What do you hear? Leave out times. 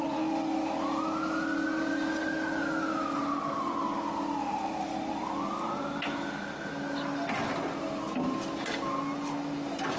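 Kobelco SK135SR excavator's diesel engine and hydraulics running steadily while it digs, with a string of sharp knocks from the bucket working in the steel trench box.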